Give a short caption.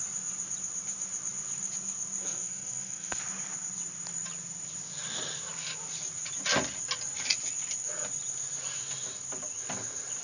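A steady high-pitched trill of insects, with a few short sharp clicks or knocks.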